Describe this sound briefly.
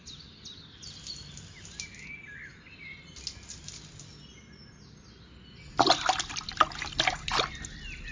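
Water poured from a small plastic cup onto a miniature diorama's sand and seed beds, with several spells of splashing and trickling and clusters of small clicks and taps.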